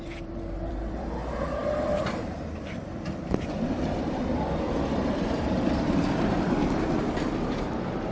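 Tram passing close by, its wheels rumbling over the rails and swelling to their loudest past the middle, then easing off. A single sharp knock comes a little over three seconds in.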